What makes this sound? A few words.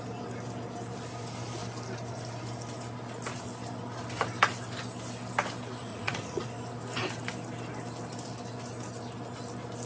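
spoon on pan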